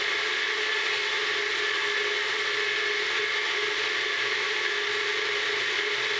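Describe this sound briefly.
BF20L Vario benchtop milling machine running steadily at 3200 rpm.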